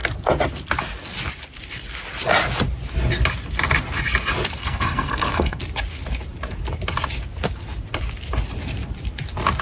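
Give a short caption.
Plastic fork scraping and tapping in an opened metal can of shredded beef and spreading the meat onto a flour tortilla: scattered short scrapes and clicks with soft crinkling.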